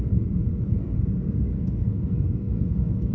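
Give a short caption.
Cabin noise of a Boeing 737-500 heard from a seat over the wing during its descent on approach to land: a steady rumble of its CFM56-3 turbofan engines and the airflow, with a steady hum riding on it.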